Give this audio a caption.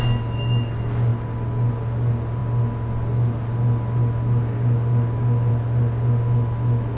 Metro trip 3
Madrid metro trip. Recorded with Soundfield SPS200, Sound Devices 788T, converted to stereo by Harpex-X